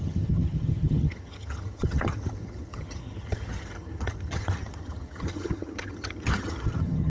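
Footsteps climbing a stony path: scattered, irregular crunches and taps on loose rock, after a low rumble in the first second or so.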